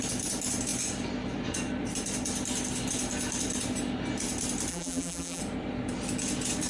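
Potatoes being peeled by hand over a sink: a quick, continuous run of small scraping clicks from the blade across the potato skin.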